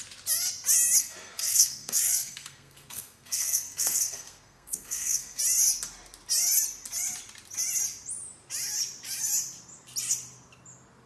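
Common marmoset giving a rapid string of short, high-pitched squeaky calls, several a second, some sliding in pitch.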